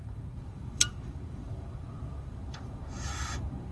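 A cigarette lighter clicks sharply once about a second in while a cigarette is being lit. Near the end comes a short, soft breathy hiss as cigarette smoke is exhaled.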